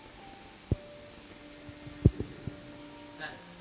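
Handling noise from an acoustic guitar and its microphone setup: five or so sharp knocks and thumps, the loudest a little past halfway, with a few guitar strings ringing faintly on after the bumps.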